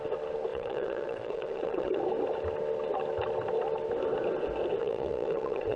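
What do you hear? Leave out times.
Underwater sound picked up through a camera's waterproof housing.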